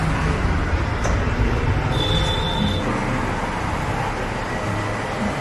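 Steady rumble of road traffic with no horns. A brief high beep sounds about two seconds in.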